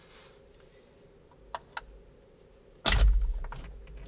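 Two faint clicks, then a sudden loud clunk about three seconds in: the spring-loaded airbag module of a Hyundai N steering wheel popping loose as an allen wrench presses the release pin in the wheel's pinhole.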